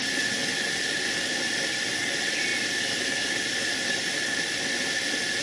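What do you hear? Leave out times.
Coal-fired 5-inch gauge GWR 14XX live-steam model locomotive in steam on a rolling road.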